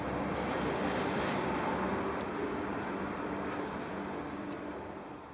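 Steady rushing background noise of a cruise ship cabin, with a faint low hum under it, typical of the ship's air-conditioning ventilation. It fades out near the end.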